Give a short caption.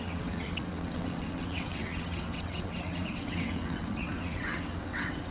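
Natural forest ambience.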